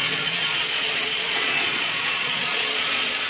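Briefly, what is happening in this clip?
Angle grinder running under load, cutting into a marble stair tread with a steady, hissing grind.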